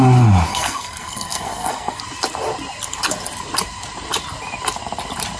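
A brief falling vocal sound at the start, then faint scattered clicks and wet smacks of people eating fried noodles.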